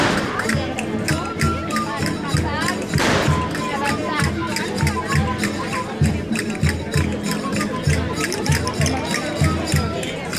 Fragment del Bureo organitzat pel bar l'Ovella Negra de Castelló de la Plana durant les Festes de la Magdalena 2022. La peça interpretada són les Marineries de Castelló.
Castelló / Castellón, Comunitat Valenciana, España, 22 March 2022